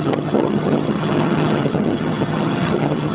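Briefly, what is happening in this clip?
Steady machinery noise with a thin high-pitched whine on a warship's deck.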